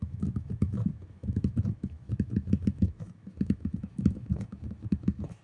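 A stylus writing by hand on a tablet or touchscreen: a quick, irregular run of soft knocks and clicks as the pen tip taps and drags across the surface. The run pauses briefly about one and a half seconds in and stops just before the end.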